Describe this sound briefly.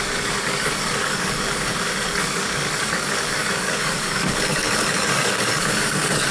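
A small electric motor in a LEGO Loop Coaster set switches on with a click and runs with a steady whirr and gear rattle, driving the lift that raises the cars up the tower.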